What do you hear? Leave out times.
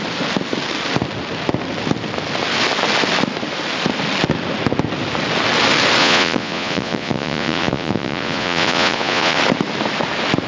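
Pirotecnia Vulcano aerial fireworks display: shells bursting with dense crackling and many sharp bangs in quick succession.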